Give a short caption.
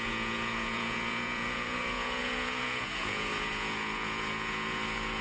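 Stock 1972 Honda CB350's air-cooled parallel-twin engine under racing throttle, its pitch climbing slowly.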